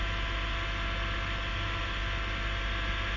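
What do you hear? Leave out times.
Kubota B7610 compact tractor's diesel engine running steadily with a whine of gears, heard from inside its cab as it drives through snow.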